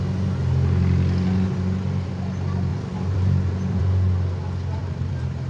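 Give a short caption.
Road traffic with vehicle engines running at a slow crawl.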